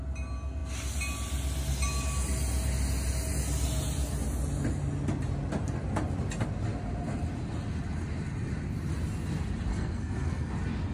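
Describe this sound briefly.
Freight train's locomotive air horn sounding three blasts at a grade crossing.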